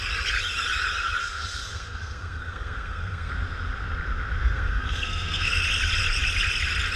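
Go-kart tyres squealing through tight corners of an indoor track over a steady low rumble. The squeal is strong at the start, eases off in the middle and comes back from about four and a half seconds in.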